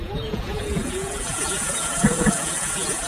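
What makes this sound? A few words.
voice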